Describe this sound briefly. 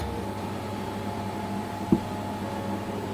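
A metal spoon clinking against a pan and ceramic plates while red wine sauce is spooned out.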